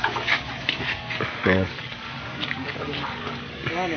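Low background voices with scattered light clicks and knocks from men handling the wire of a wire-mesh pigeon cage, and a short voice sound about halfway through.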